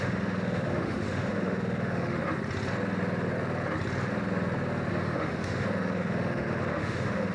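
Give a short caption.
Small gasoline engine of a wheeled pressure washer running steadily.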